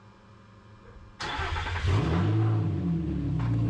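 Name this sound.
truck engine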